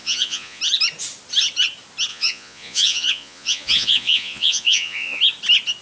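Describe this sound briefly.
Bulbul fledglings begging: rapid, repeated short high chirps from several chicks calling over one another without pause.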